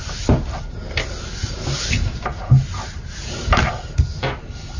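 A paper sheet sliding and rubbing on a wooden tabletop, with a few light taps.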